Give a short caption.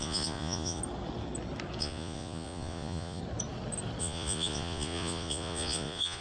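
HO-scale model train rolling along its track, heard from a car in the train: a steady rumble of wheels and motor with many small, irregular clicks and ticks from the wheels on the rails.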